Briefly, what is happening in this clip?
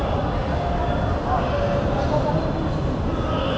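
Underground metro station ambience: a steady low rumble and hum, with people's voices in the background.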